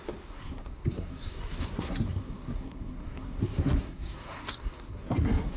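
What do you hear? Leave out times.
Choppy waves slapping against a fishing boat's hull in irregular thumps and splashes, with wind buffeting the microphone.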